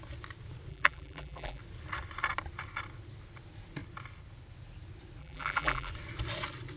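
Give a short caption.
A cat moving about inside a wooden hedgehog house: paws scuffing and scraping on the box floor and bedding. Scattered sharp ticks.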